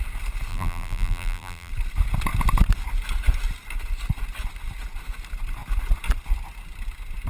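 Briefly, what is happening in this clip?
Riding noise of a Scott Scale RC 29 hardtail mountain bike descending a rough dirt trail: rattles, clicks and knocks from the bike over the ground, with wind rumbling on the microphone.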